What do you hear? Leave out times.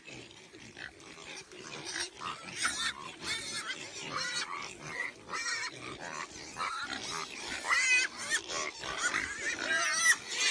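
A herd of pigs squealing and grunting, many wavering calls overlapping.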